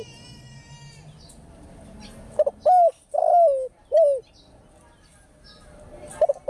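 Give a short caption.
Male spotted dove cooing its call to females.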